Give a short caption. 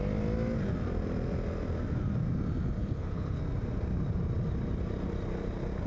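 KTM Duke 390's single-cylinder engine running under way as the bike is ridden.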